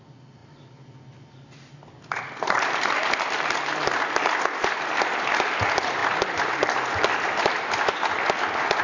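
Audience applause, breaking out suddenly about two and a half seconds in and going on loud and steady.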